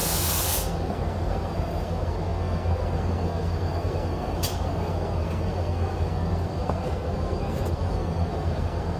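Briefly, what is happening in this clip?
Air-atomising paint spray gun hissing steadily as sealer is sprayed onto a truck bedside panel.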